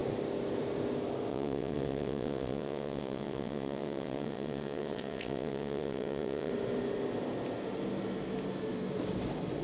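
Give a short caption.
Car engine and tyre noise heard from inside the cabin while driving at a steady speed, a constant drone with a few faint clicks.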